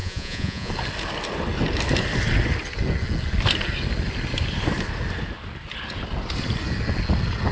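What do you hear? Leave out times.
Riding a Transition TR11 downhill mountain bike fast down dry dirt singletrack: continuous wind rush on the microphone and the rumble of knobby tyres over the dirt, broken by frequent short rattles and knocks from the bike over bumps.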